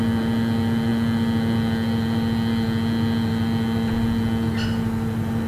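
A man chanting Om, holding the closing "mmm" as a steady closed-mouth hum at one unchanging pitch, the breath slowly running out.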